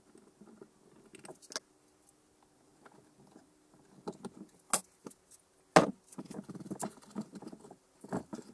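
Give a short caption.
Workshop handling noise: irregular knocks, clicks and metallic clatter as wooden box parts and steel bar clamps are handled and tightened on a wooden workbench.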